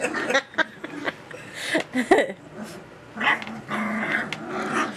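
Litter of nearly three-week-old Saint Bernard puppies grumbling and growling as they play-fight, with a louder sliding cry a little over two seconds in; their voices are young and only just coming in.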